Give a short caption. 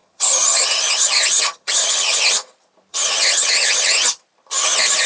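Parkside Performance PBSPA 12 B2 12 V brushless cordless drill driver drilling hole after hole with a 10 mm bit.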